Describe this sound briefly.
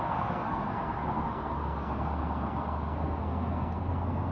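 Steady highway traffic: tyre and engine noise of passing cars and trucks, among them a Peterbilt semi pulling double trailers, swelling and easing as vehicles go by.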